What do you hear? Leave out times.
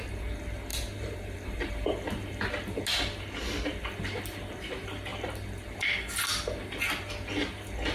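Close-miked, quiet chewing of a wet, spicy Thai mushroom salad: soft, moist mouth sounds with scattered small clicks and smacks.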